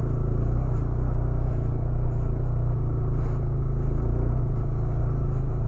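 Motorcycle engine running at a steady pitch while the bike is ridden along.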